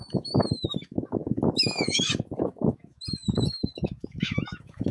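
Gulls calling in four bouts of high cries that slide down in pitch, over a fast run of soft thumps.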